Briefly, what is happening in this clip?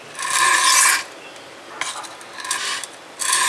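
Stainless steel kitchen knife stroked edge-down across a coarse whetstone.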